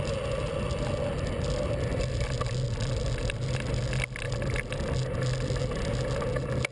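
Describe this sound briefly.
Steady wind and road noise on a bicycle-mounted camera as the bike rolls along.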